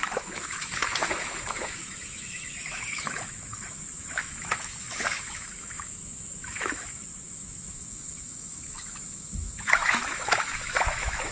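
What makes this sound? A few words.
water splashing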